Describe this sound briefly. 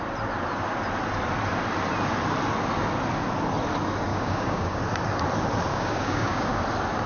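Boeing 777-300ER on final approach, its twin GE90 turbofans making a steady jet rush that grows louder as the airliner nears.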